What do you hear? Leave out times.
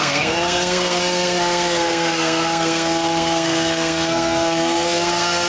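A power saw's motor running at a steady high speed.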